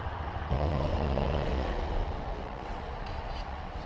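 Low, steady rumble of a motor vehicle, with an engine hum that swells between about one and two seconds in.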